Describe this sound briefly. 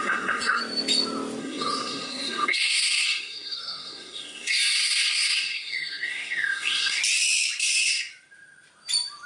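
White-rumped shama singing loudly: rapid, varied whistled phrases in short bursts with brief pauses between them.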